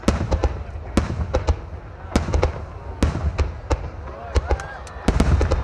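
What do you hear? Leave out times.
Aerial firework shells bursting in rapid succession, many sharp booms over a continuous deep rumble.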